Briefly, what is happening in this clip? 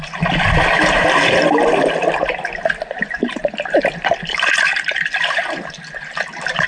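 Swimming pool water heard through an underwater camera: rushing and bubbling water from a swimmer moving underwater.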